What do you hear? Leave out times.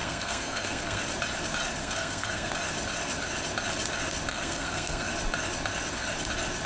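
A heat gun blowing steadily into a metal pot of roasting coffee beans while a spoon stirs and scrapes through them, with a few scattered sharp clicks. The beans are between cracks.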